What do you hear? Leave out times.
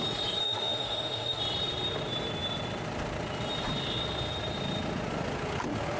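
Loud, steady street and vehicle noise, with a thin high-pitched squeal that comes and goes several times.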